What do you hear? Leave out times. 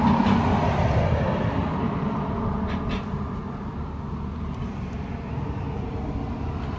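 Road traffic passing.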